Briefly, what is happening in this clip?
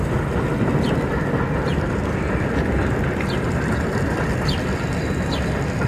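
New York City Subway train running, a steady low rumble.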